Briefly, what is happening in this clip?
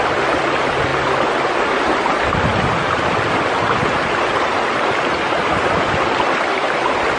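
Shallow stony stream running, a steady rush of water.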